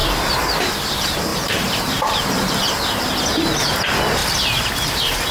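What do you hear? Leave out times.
Small birds chirping and chickens clucking, with a scattering of sharp knocks and clinks from metal pots and utensils.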